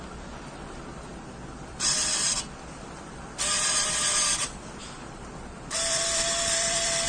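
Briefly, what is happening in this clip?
Olympus AZ-230 Superzoom compact film camera.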